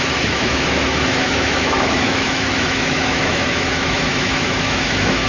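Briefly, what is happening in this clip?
Sawmill band saw cutting red meranti timber.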